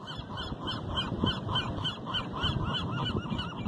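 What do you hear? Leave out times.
A flock of gulls calling.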